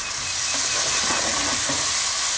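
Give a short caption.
Chopped onions sizzling in hot oil in a frying pan.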